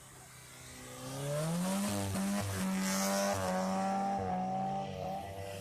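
Modified Mitsubishi Lancer Cedia with a loud aftermarket exhaust, revving up hard as it accelerates away. The engine note climbs about a second in, then holds high and loud with a few brief dips.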